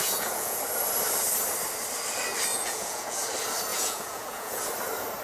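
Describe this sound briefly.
Amtrak AEM-7 electric locomotive and its Amfleet coaches passing close by at speed.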